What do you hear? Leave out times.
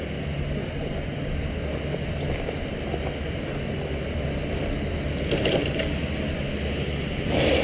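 Steady low rumble of a chairlift ride picked up by a helmet-mounted camera.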